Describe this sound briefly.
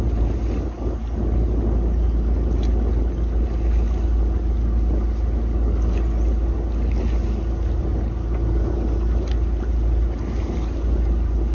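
Motorboat engine running at a steady pace, its pitch shifting a few times, with heavy wind rumble on the microphone.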